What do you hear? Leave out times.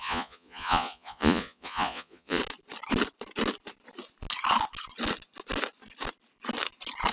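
Biting and chewing a frozen slab of ice set with dark green beads: many sharp, irregular crunches as the ice cracks between the teeth, with chewing in between.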